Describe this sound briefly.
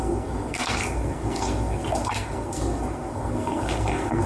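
Wooden spatula stirring a thin liquid gelatin mixture in a rice cooker's metal inner pot: liquid sloshing, with irregular sharp scrapes and knocks of the spatula against the pot.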